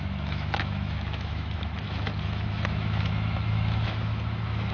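A steady low engine hum runs throughout, with scattered crinkles and rustles from a plastic sack being handled.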